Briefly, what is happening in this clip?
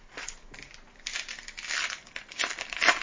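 Trading-card pack wrapper being torn open and crinkled in hand.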